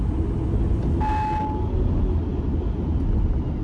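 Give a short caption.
Steady low rumble of road and engine noise inside the cabin of a 2023 Audi Q5 with its 2.0-litre turbocharged engine, slowing from about 50 to 36 mph.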